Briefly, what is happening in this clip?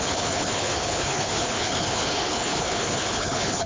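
Doosan P425/375 portable air compressor's diesel engine running steadily at about 1500 rpm.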